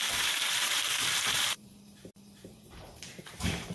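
Flanken-cut beef short ribs sizzling in a hot frying pan on raised heat for searing: a steady hiss that cuts off suddenly just under two seconds in. Then faint room sound with a low hum and one brief soft sound near the end.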